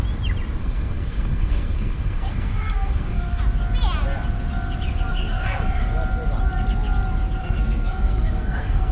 西平社區, 苗栗縣苑裡鎮 - The train runs through
Next to the temple, The train runs through, bird sound